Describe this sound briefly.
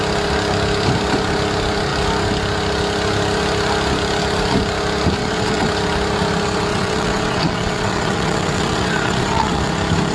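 A fishing boat's engine running steadily.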